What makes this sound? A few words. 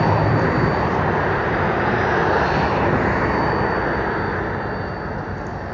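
passing vehicle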